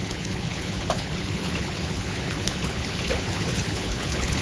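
Rain and hail falling on pavement: a steady hiss with a few scattered sharp ticks of stones striking.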